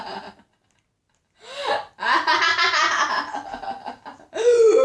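Loud laughter in rapid pulses that breaks off about half a second in, with a second of silence, then a second burst of laughter; near the end a long, wavering, high-pitched wail starts.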